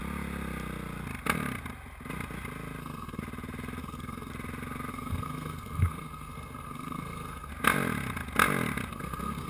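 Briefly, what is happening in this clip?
Honda CRF450 dirt bike's four-stroke single-cylinder engine, heard from a camera mounted on the bike.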